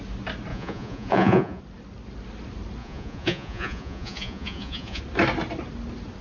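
Hard knocks and clicks of hair styling tools, a flat iron and a hot comb, being put down and picked up on a tabletop. One sharp knock comes about half a second in, then a few light clicks, and another clatter near the end.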